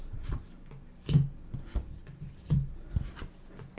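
Tarot cards being dealt out onto a wooden table: several soft taps and slides as each card is laid down.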